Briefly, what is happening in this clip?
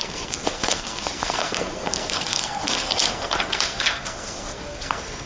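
Bible pages being turned: faint, irregular papery rustles and small crinkles.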